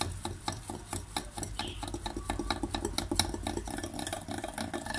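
Wire balloon whisk beating flour into pancake batter in a glass bowl: a quick, even run of strokes with the wires clicking against the glass.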